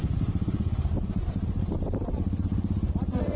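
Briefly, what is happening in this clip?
Royal Enfield Bullet's single-cylinder engine running under way.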